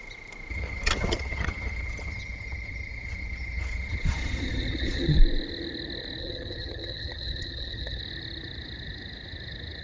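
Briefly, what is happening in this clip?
Outdoor evening ambience.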